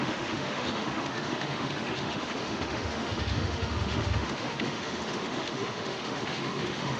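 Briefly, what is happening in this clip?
Duck braised in soy sauce, cooked in its own oil with no water added, bubbling and sizzling steadily in a pot on a gas burner.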